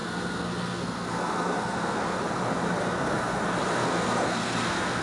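High-pressure water and foam spray from a PDQ LaserWash touchless car wash hitting the car's glass and roof, heard from inside the cabin. The spray swells about a second in as it passes over and eases near the end, over a steady low hum.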